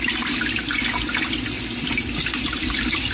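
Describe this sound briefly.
Water poured in a steady stream from a plastic container into a plastic bucket, splashing onto a small plastic cup set on the bottom to spread the water out over a layer of dark mud.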